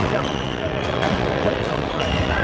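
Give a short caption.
Badminton play in a large, echoing sports hall: sharp racket strikes on shuttlecocks at irregular intervals, with a babble of players' voices from the surrounding courts.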